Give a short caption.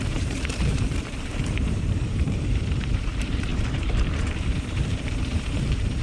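Mountain bike rolling down a dirt forest trail: steady rumble of tyres on the ground and wind on the on-bike camera's microphone, with scattered sharp clicks and rattles from the bike.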